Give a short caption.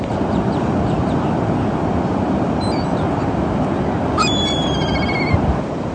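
Surf washing up on a sandy beach in a steady wash, with a few short bird calls.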